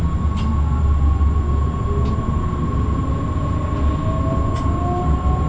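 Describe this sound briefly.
Forchbahn electric train running, heard from the driver's cab: a steady low rumble with a few sharp clicks.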